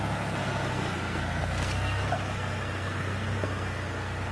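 Lifted Toyota pickup's engine running steadily at low revs as the truck crawls up a rock, with a couple of faint cracks.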